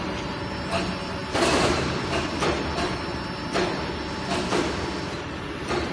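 Plastic injection molding machine running, with a steady mechanical hum and irregular clanks and knocks about once a second.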